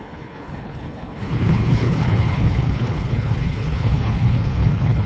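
Jet airliner engines running. The deep rumble rises sharply about one and a half seconds in, then holds steady and loud.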